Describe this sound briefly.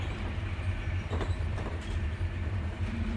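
Inside a Scania OmniDekka double-decker bus on the move: the Scania N230UD's diesel engine and the road give a heavy low rumble.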